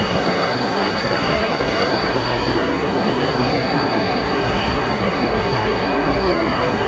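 Hydraulic power unit of a column hydraulic press running: its electric motor and hydraulic pump give a steady whirring noise with a constant thin high-pitched whine.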